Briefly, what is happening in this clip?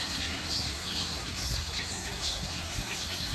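A flock of birds calling with many short, high chirps over a steady low rumble.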